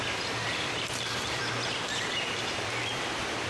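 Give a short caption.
Outdoor forest ambience.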